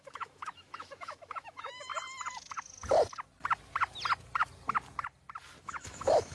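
A flock of ostrich chicks chirping: a rapid run of short, high peeps, a few each second. Twice, about three seconds apart, a louder, lower call breaks in, each just after a high falling whistle.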